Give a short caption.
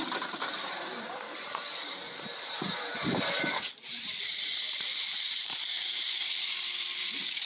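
Tamiya Mini 4WD car on an AR chassis running on a plastic slot-lane track.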